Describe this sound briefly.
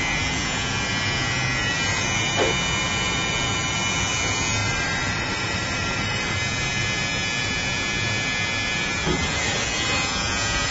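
Permanent-makeup tattoo pen motor buzzing steadily as its needle works pigment into eyebrow skin, with a few faint clicks.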